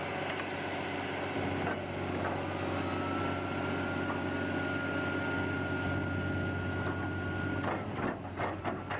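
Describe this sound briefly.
Link-Belt 700LX hydraulic excavator's diesel engine running steadily under load.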